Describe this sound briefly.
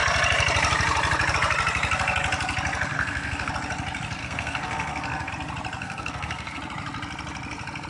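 Two-wheel hand tractor's single-cylinder diesel engine running steadily with rapid even firing pulses while its cage wheels plough through flooded paddy mud.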